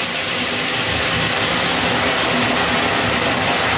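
Tomato wedges frying in a hot pan, sizzling and hissing steadily as a white liquid is poured over them and stirred with chopsticks.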